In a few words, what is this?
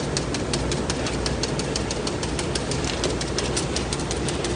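strainer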